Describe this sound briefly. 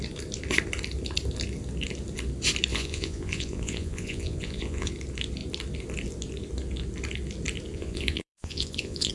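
Cavoodle puppies eating soft puppy mush from a stainless steel bowl: faint, rapid chewing and smacking clicks, broken by three brief silent gaps.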